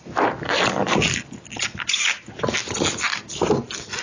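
Latex twisting balloon (260) being handled: irregular rubbing and squeaking as it comes off the hand pump and is knotted at the nozzle.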